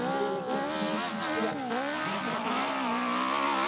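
Dirt bike engine revving hard on a steep hill climb, its pitch rising and dipping again and again, then climbing steadily over the last couple of seconds.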